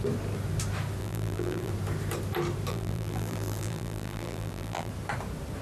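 A few sharp, separate clicks from hands on a QNAP TVS-472XT NAS's front drive bays, the loudest about two and a half seconds in, over a faint low hum that fades out after about four seconds.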